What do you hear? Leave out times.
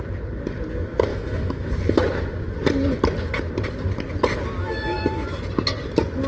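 Tennis balls struck by rackets and bouncing on clay, heard as sharp pops at irregular intervals, with faint voices of players in the background.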